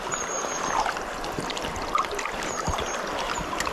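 River water running steadily, with scattered small clicks and two brief, faint, high thin tones.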